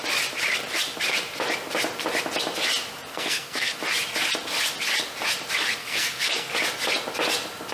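Paintbrush scrubbing acrylic paint onto a stretched canvas in quick back-and-forth strokes, about two to three scratchy strokes a second.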